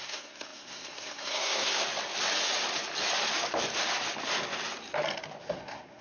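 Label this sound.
tissue paper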